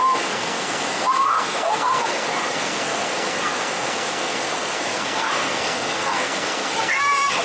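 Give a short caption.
Steady rush of water from a brook's small cascade pouring into a pool.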